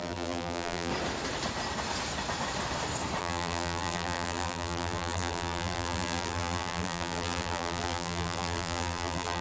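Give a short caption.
Freight train of open BOXN wagons rolling past at speed close by: a steady rumble and clatter of wheels over the rail joints.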